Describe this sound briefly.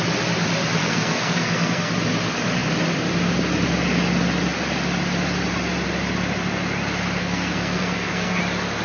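A fishing boat's inboard engine motoring past at steady speed.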